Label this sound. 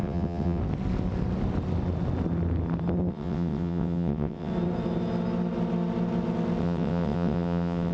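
drone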